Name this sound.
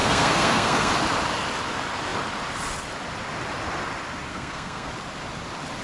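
ocean waves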